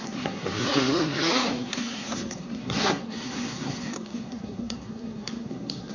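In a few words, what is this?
zipper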